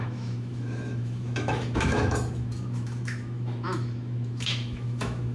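Cookware clatter at the stove: a few separate knocks of a pan and utensils, the loudest about one and a half seconds in and again near four and a half seconds in, over a steady low hum.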